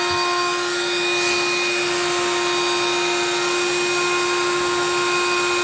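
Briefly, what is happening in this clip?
Shop vacuum switched on, its motor spinning up to a steady high whine over a rush of air, as its wide nozzle sucks leaves and dirt out of a car radiator's fins.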